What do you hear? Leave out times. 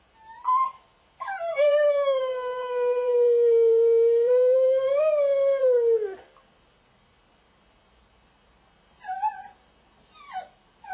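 Dog howling while shut in its crate: a couple of short cries.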